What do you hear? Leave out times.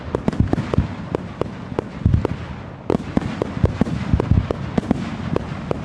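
Professional fireworks display: a dense, continuous crackling and popping of many shell bursts, with deeper booms now and then.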